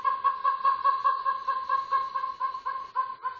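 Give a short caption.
A recorded bird call played through laptop speakers.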